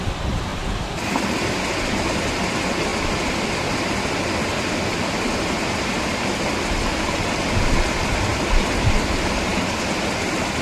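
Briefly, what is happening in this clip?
Small rocky waterfall pouring and splashing steadily.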